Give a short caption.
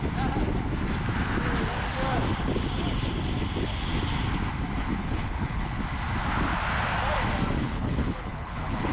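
Wind buffeting the microphone of an action camera on a moving road bike: a loud, steady low rumble.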